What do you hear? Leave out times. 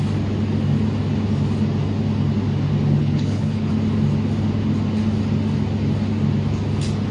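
Steady low machine hum of room equipment.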